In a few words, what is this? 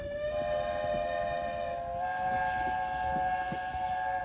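steam whistle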